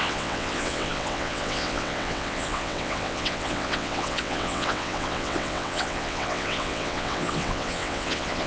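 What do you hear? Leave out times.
Steady rushing of a stream, with scattered short clicks and smacks of someone chewing and eating with their fingers close to the microphone.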